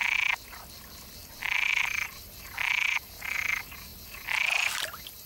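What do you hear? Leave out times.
Green frogs (water frogs) croaking.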